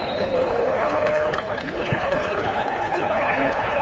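Mostly speech: voices talking over the chatter of a football stadium crowd, with a couple of short knocks about two seconds in.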